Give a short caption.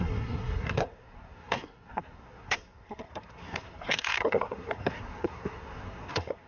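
Hatchet splitting a wooden board into kindling.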